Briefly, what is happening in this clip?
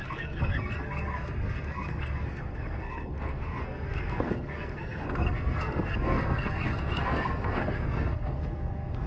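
Wind and boat noise.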